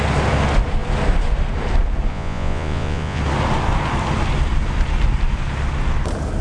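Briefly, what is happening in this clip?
Nissan Skyline R33's engine, first idling steadily.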